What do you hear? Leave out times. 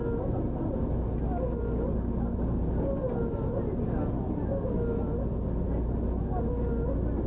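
Onboard running sound of a JR Shikoku 7000 series electric train at a steady speed: a continuous rumble of wheels on rail with a steady hum.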